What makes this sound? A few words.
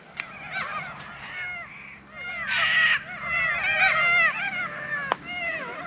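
birds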